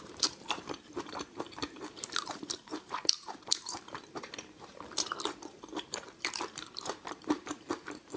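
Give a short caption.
A person biting, sucking and chewing spicy raw shrimp in chili oil, with many quick, irregular sharp clicks and crunches from the shells and mouth.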